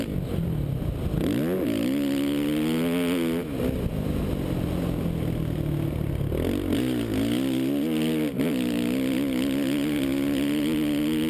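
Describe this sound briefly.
2013 Suzuki RM-Z450 motocross bike's four-stroke single-cylinder engine ridden hard, its pitch climbing as the throttle is opened and dropping back again and again as the rider shifts and backs off.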